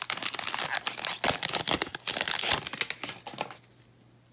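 Foil wrapper of a Pokémon trading-card booster pack being torn open and crinkled by hand, a dense run of crackles that dies away about three and a half seconds in.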